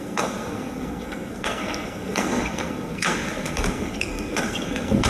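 Badminton rally: sharp strikes of rackets on the shuttlecock, about one a second, each a short crack.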